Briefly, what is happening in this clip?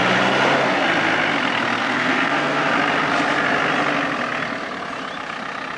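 Land Rover Defender's engine running at low revs as it crawls over rock.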